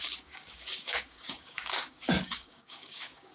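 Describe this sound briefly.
Bubble wrap and brown packing tape being cut with a knife and pulled off a metal frame: irregular crinkling and crackling in uneven bursts, with a few sharp clicks.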